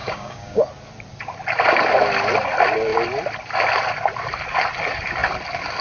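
Fish thrashing and splashing in the water inside a cylindrical wire-mesh fish trap as it is lifted, a busy continuous splashing that starts about one and a half seconds in.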